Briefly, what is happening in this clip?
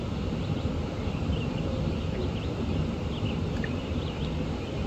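Steady, static-like hum of the dam below, with faint, scattered short bird chirps over it.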